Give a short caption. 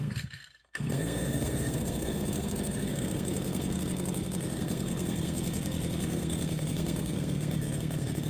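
Two-stroke engine of a Sumo backpack brush cutter being cold-started on choke with the pull cord: two short bursts.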